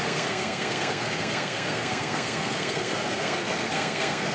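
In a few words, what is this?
machine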